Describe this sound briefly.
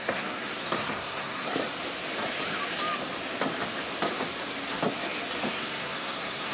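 Steam locomotive whistle.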